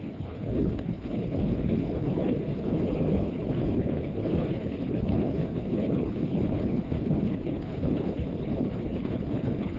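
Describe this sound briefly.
Steady low wind rumble buffeting a chest-mounted GoPro's microphone from the rider's own speed on a moving bicycle.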